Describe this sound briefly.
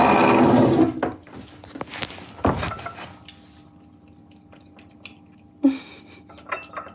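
A cat lapping yogurt from a china saucer.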